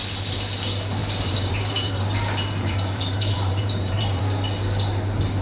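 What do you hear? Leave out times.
Oil sizzling and crackling in a hot cast-iron grill pan over a gas burner, the hiss easing off gradually, with a steady low hum underneath.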